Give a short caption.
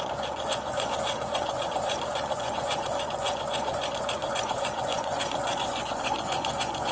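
3D-printed PLA model beam engine running, its plastic beam, linkages and flywheel making a steady mechanical whirr with a fine clatter. It starts suddenly.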